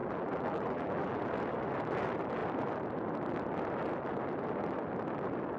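Wind blowing over the built-in microphone of a Canon PowerShot SX130 compact camera: a steady rushing noise with no breaks.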